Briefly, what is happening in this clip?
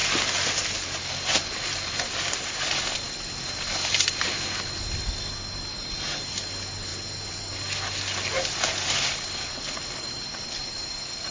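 Insects trilling steadily in high, unbroken tones.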